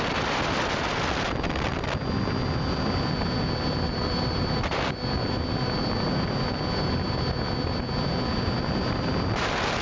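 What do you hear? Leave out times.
RC airplane's motor and propeller running at a steady pitch, recorded from the onboard camera, with wind rushing over the microphone.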